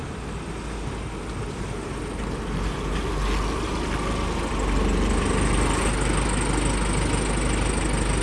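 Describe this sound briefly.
Road traffic with diesel single-deck buses driving past in a town street, the sound changing abruptly at several cuts.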